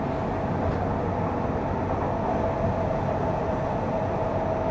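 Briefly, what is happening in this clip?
Fukuoka City Subway Series 2000 train (Hitachi GTO-VVVF control) running, heard from inside the car: a steady rumble and whir of the wheels and running gear, with a few short sharp clicks.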